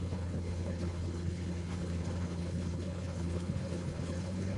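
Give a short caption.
Komatsu PC210 excavator's diesel engine running steadily under load as it tracks through thick mud towing a loaded steel sled.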